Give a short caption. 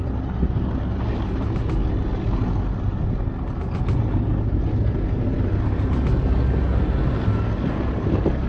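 Motorcycle engine running steadily at low speed while riding along a rough dirt track.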